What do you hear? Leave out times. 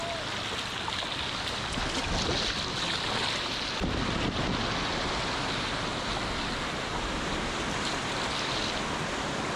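Rushing whitewater rapids, a steady dense rush of churning water, with wind buffeting the microphone.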